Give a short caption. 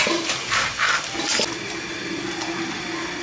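Metal cooking utensils clinking and knocking against pots, in two clusters of sharp taps, with a faint steady hum underneath.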